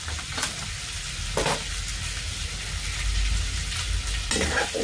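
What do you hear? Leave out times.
Potato pieces sizzling as they fry in oil in a kadhai.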